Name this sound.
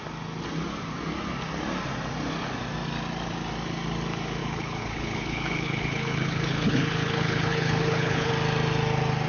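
vehicle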